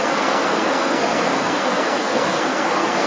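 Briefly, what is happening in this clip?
Mountain stream rushing and splashing over rocks in a small white-water cascade: a steady, even rush of water that does not change.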